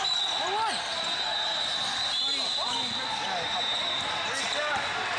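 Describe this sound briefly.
Basketball bouncing on an indoor court amid a steady hubbub of voices from players and spectators, echoing in a large sports hall.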